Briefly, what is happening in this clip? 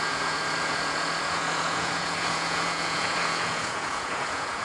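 A Honda CBF125's 125cc single-cylinder engine is running on the move.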